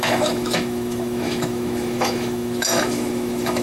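Light clicks and clinks of short stainless steel tube pieces being handled and slipped into a stainless bellows flex pipe on a steel workbench, with a sharper ringing metal clink about two and a half seconds in. A faint steady hum runs underneath.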